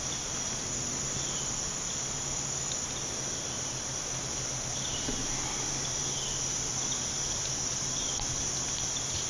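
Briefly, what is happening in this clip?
Steady, high, continuous chorus of insects shrilling in the woods, with a faint low hum beneath.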